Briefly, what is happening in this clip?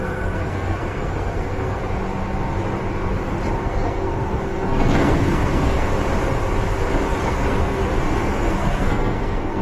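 Tobu 9000 series electric train running, heard inside the car.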